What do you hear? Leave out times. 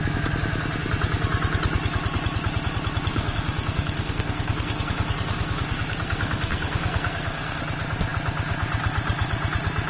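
The single-cylinder engine of a two-wheel hand tractor running with a fast, steady chug.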